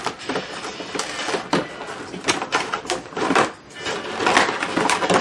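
Plastic and cardboard packaging handled by hand: irregular crinkling, rustling and clicks, with one sharp snap a little past the middle.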